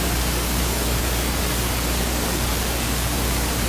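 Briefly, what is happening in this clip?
Steady static hiss, even across all pitches and unchanging in level, with a faint low electrical hum beneath it. No sounds of the game come through.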